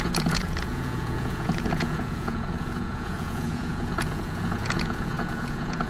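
Cummins M11 inline-six diesel in a Freightliner truck running steadily under load while pulling a 58,000-pound steel coil, with scattered sharp clicks over the engine sound.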